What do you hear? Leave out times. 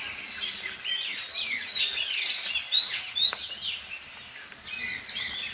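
Birds singing in a dense chorus: many quick high chirps overlapping without a break.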